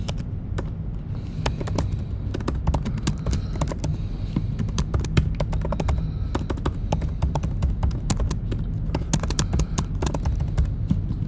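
Typing on a computer keyboard: a quick, irregular run of key clicks, over a steady low hum.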